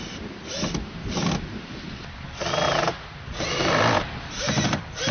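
Cordless drill driving screws into a wooden cat house in a run of about six short trigger bursts, the motor whining up and down with each.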